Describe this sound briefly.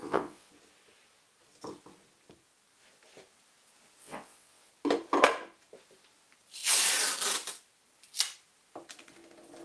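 Blue masking tape being pulled off its roll.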